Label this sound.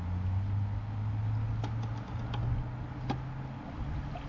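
engine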